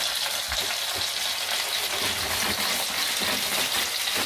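Burger patties sizzling in a frying pan on an electric hotplate: a steady hiss with small scattered crackles of spitting fat.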